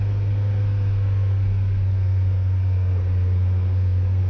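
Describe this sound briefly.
Ford Fiesta ST's engine heard from inside the cabin while driving.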